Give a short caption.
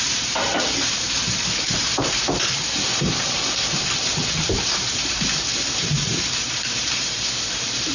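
Hard corn taco shell being crunched and chewed, with scattered crisp cracks over a steady hiss.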